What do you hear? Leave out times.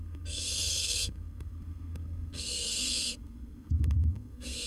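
Barn owl hissing calls.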